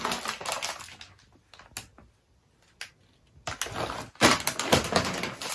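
Crinkling and rustling of gift packaging as it is handled and unwrapped, in two dense spells of sharp crackles with a quieter gap of about two seconds between them, broken only by a few separate clicks.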